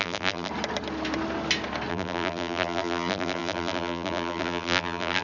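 Skid steer loader running steadily while driving, heard from inside the cab: a constant engine drone with a steady drive whine over it, and frequent irregular rattles and knocks from the carried steel-and-wood rack and the machine jolting over the gravel road.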